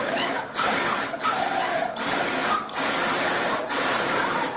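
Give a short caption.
Motorized drain-cleaning shaft machine running as its spinning shaft works through a blocked drain pipe.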